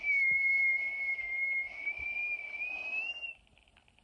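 A person whistling one long, slightly wavering note that rises a little near the end and stops about three and a half seconds in.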